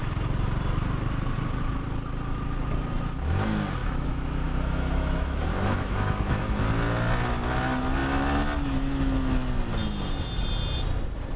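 Sport motorcycle engine heard from the rider's own bike, pulling through the gears. The revs sweep up about three and a half seconds in, then climb steadily for about three seconds and fall away at a gear change near the end.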